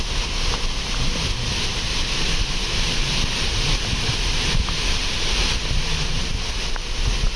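Loud, steady rush of falling water from a waterfall, with wind gusting on the microphone in uneven low rumbles.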